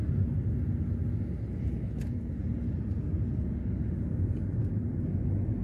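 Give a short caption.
Car driving at a steady pace: an even, low rumble of road and engine noise heard from inside the cabin.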